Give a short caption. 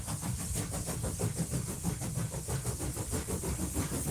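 Sound of a train running, with a fast, even beat.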